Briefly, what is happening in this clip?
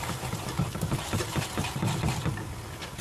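Broth bubbling at a boil in a pan, with scattered sharp clicks.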